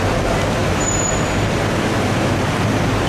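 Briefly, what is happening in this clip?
Steady city street traffic noise, an even rushing hiss over a low rumble.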